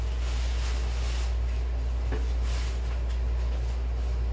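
Steady low hum, with faint rustling as someone moves about.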